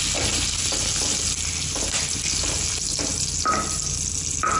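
Green capsicum pieces sizzling in butter in a kadhai while a metal spatula scrapes them up and out of the pan, with several sharp metal clinks, the loudest near the end.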